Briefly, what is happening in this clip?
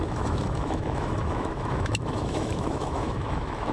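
Wind buffeting the microphone over the rumble of a fat bike's 26x4.8 in. Maxxis Colossus tyres rolling fast down rocky single track, with a few sharp clicks and rattles from the bike over stones.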